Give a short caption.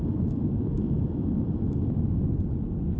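Car cabin road and engine noise, a steady low rumble while driving in city traffic.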